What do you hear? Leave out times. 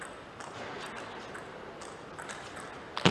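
Table tennis rally: the ball clicking off rackets and the table at irregular intervals in a long defensive exchange.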